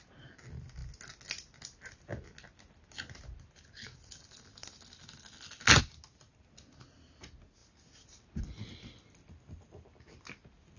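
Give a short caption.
Adhesive tape being peeled and torn off a plastic jug to free a taped-on instruction booklet, in uneven rasping pulls with crinkling of its plastic sleeve.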